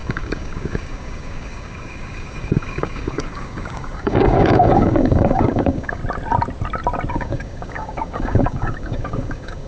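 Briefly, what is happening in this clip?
Water sloshing and gurgling around an action camera held under water in a spring's bathing pool, muffled, with scattered small knocks.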